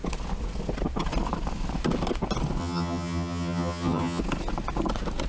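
Screwdriver turning out the mounting screws of wall light switches: scattered faint clicks and small metal scrapes.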